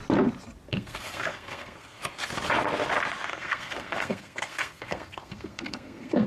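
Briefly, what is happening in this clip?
Glossy magazine pages being turned by hand: paper rustling, with several sharp flaps as the pages flip over and land.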